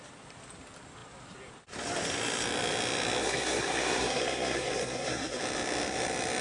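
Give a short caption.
Many two-stroke racing kart engines running together on the grid, a loud, dense buzz of several overlapping pitches.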